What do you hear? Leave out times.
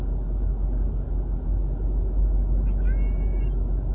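Steady low engine and road rumble inside a Toyota GR86 on the move, with a few short high-pitched squeaks over it.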